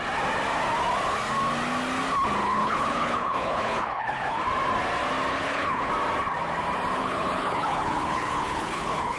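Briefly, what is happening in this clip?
Pickup truck doing donuts: its spinning tires squeal in one long, wavering screech while the engine revs up and down again and again.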